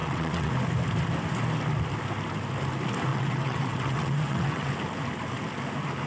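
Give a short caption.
Steady low motor hum with wind noise on the microphone.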